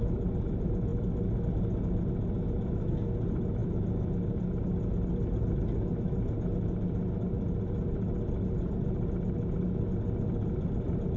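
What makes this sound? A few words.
truck engine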